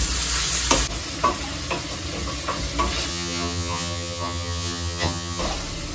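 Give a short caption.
Chopped onions frying in butter in a kadai, sizzling steadily while a wooden spatula stirs them.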